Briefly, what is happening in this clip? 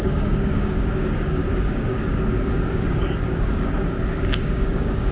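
A steady vehicle rumble with a constant low hum.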